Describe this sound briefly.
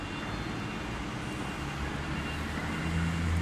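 Steady machinery noise.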